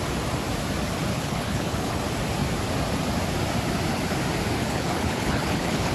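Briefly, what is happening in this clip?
Steady rush of water pouring over the Krka River's waterfalls and cascades, an even hiss with no breaks.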